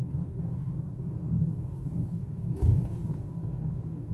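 Low, steady rumble of a car's road and engine noise heard from inside the cabin, with a single thump about three seconds in.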